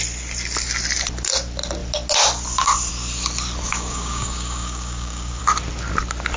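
Aluminium can of Filite Radler grapefruit (a carbonated beer-based drink) being opened close to the microphone. The pull tab clicks and cracks open, with the sharpest snaps between about a second and a half and two seconds in. A faint steady fizz of the carbonated drink follows.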